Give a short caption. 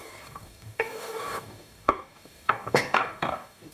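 A wooden spoon stirring and scraping vegetables around a pot, with sharp knocks of spoon and food against the pot.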